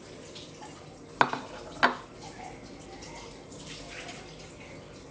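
Two sharp knocks about two-thirds of a second apart, over a steady faint hiss.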